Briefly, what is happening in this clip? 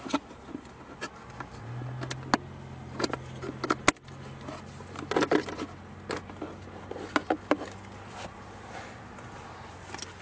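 Handling noise from working a 12 V extension cable through a car's plastic centre console: scattered clicks, knocks and rattles of plastic and cable.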